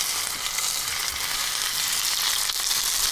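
Beaten egg poured into a hot frying pan and frying: a steady sizzle, with a few sharper crackles near the end.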